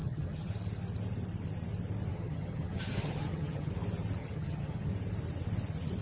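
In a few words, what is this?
insects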